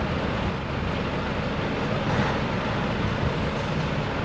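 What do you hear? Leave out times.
Diesel fire trucks running and pulling away.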